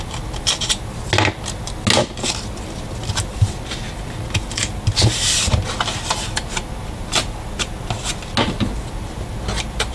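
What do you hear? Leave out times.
Cardboard pieces and paper tape being handled on a cutting mat: scattered taps and clicks, with two short rasps of tape being pulled and cut with scissors.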